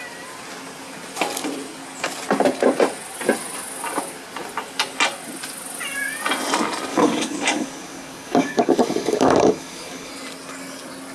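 Metal oil-filter end cap and cut-open filter parts handled and set down on a wooden table: scattered clicks and knocks, with the loudest clatter near the end. A short call with a bending pitch sounds about five and a half seconds in.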